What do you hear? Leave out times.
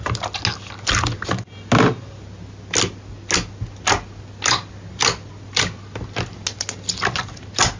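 Thick pink slime being pressed, kneaded and stretched by hand, giving a run of short, sharp wet pops and clicks as air pockets burst.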